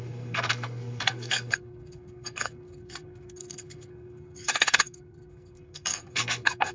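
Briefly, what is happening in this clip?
Kitchen utensils scratching and scraping during food prep.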